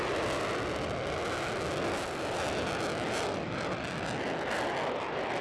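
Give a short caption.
F-16 fighter jet's engine roaring as it flies past.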